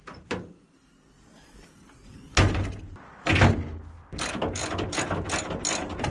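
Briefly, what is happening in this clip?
Two heavy thumps as a skid steer's tilt-up cab is lowered and settles onto the frame.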